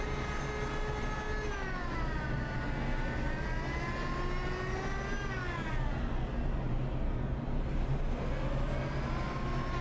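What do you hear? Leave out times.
An electric drill with a sanding disc whines while sanding the blade of a wooden spatula.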